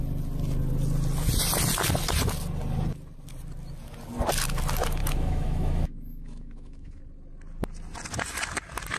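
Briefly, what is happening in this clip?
A car idling with a low steady hum while its tyre slowly rolls over packaged snacks and drink cartons, crushing them. Repeated crackling, crunching and scraping of packaging and food come from under the tyre, with abrupt cuts between one item and the next.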